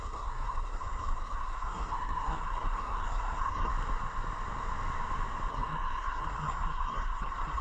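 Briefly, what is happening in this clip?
Motorcycle being ridden at a steady speed: the engine runs evenly under a constant rush of wind over the microphone.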